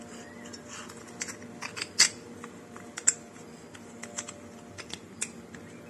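Small, scattered clicks and taps as the parts of a Lee bullet feeder die are handled and fitted back together by hand, over a faint steady hum.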